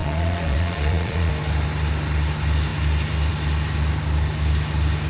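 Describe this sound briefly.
Diesel engine of the stopped train idling.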